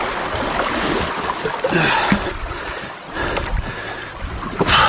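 Shallow seawater washing over rocks, with an inflatable boat's rubber pontoon rubbing and scraping on the rocks as it is slid off into the water. There are two louder scrapes, about two seconds in and near the end.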